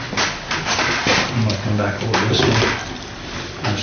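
Low, indistinct talk with short scraping and rustling knocks as rope lashings and birch poles are handled and worked tight.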